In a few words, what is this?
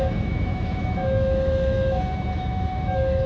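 locomotive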